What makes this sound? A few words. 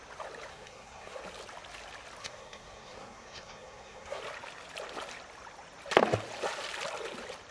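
wading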